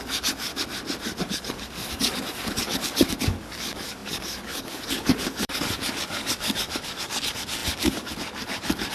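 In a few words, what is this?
leather rubbing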